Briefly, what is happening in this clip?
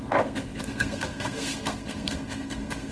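Kitchen knife mincing tomato on a cutting board: a run of light, quick taps.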